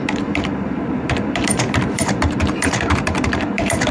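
Typing on a computer keyboard: irregular runs of sharp key clicks, several a second, with short pauses between runs.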